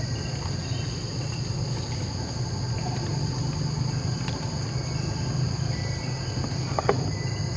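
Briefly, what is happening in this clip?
Steady high-pitched insect drone in forest. Two short squeaks cut through it.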